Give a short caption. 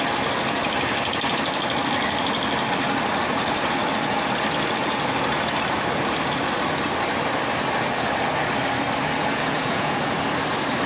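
Boat engine running with a steady, unchanging drone.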